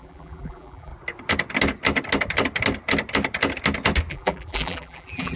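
Metal door knocker on a front door rapped rapidly over and over: a fast run of sharp, ringing knocks, about six a second, starting about a second in and lasting some three seconds, with a few more near the end.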